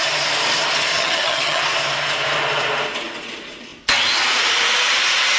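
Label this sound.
biscuit joiner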